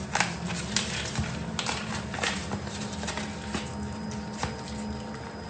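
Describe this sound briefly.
Food-prep handling noises: scattered clicks and knocks of a knife on a plastic cutting board and granite counter, rustling of plastic food-prep gloves and chicken packaging, and raw chicken breast set down on the board. A steady low hum runs underneath.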